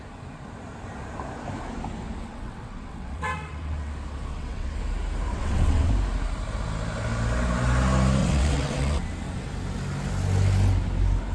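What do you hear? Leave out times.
Car engines running as cars drive past in turn, swelling and fading.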